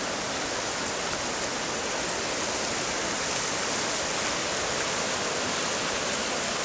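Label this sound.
river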